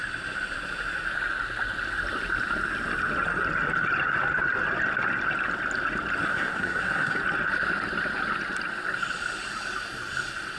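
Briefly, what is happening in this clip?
Underwater sound on a scuba dive, picked up through a camera's waterproof housing.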